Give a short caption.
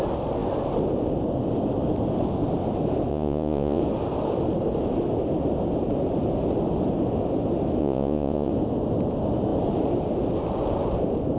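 Wind rushing over the microphone of a camera mounted on a hang glider's wing in flight: a steady, heavy wind noise that stays at the same level throughout.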